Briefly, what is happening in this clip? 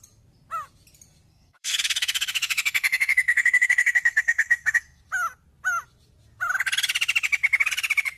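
White-crested laughingthrush (poksay jambul) calling loudly.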